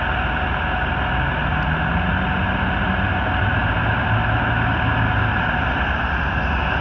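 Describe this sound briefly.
Fire truck's diesel engine idling in a steady drone, its pitch rising and falling a few times.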